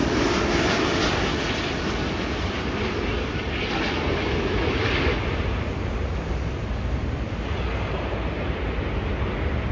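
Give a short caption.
Airbus A380 with four Rolls-Royce Trent 900 turbofans on final approach, passing low overhead.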